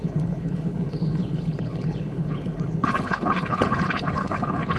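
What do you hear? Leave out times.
Wood-fired samovar boiling.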